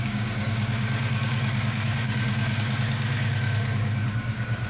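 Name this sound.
car engine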